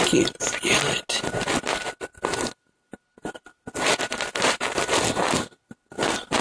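Scraping and rustling close to the microphone in irregular bursts with short silent breaks, from fingers rubbing and pinching the nose and face.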